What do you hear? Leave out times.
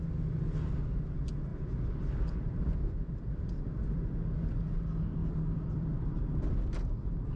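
Steady low road and engine rumble inside the cabin of a moving car, with a few faint clicks.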